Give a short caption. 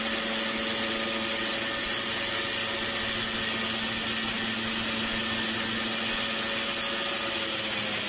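Belt grinder running, grinding the bevel of a hardened steel knife blade held in a jig against the abrasive belt: a steady motor hum under a loud grinding hiss.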